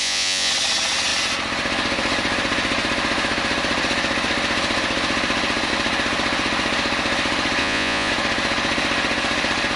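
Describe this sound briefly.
Homemade engine-driven circular saw bench running continuously, its large blade ripping coconut wood lengthwise.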